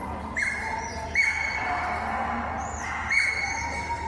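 A dog giving high-pitched whining cries, three of them, each a steady held note: one about half a second in, a longer one just over a second in, and another near the end.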